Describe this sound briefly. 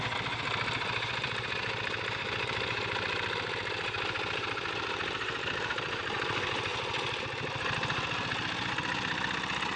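Quick Capung Metal two-wheel hand tractor's small single-cylinder diesel engine running steadily under load while its cage wheels and harrow work through flooded paddy mud.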